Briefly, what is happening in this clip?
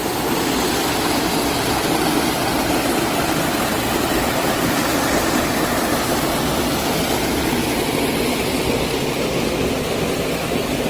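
Steady rushing noise of a mountain stream flowing over rocks, unchanging throughout.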